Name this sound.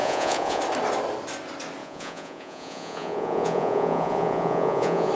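elevator motor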